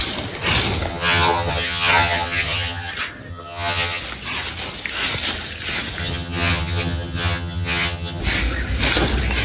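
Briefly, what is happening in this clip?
A short-handled grass-bundle broom sweeping a bare dirt yard.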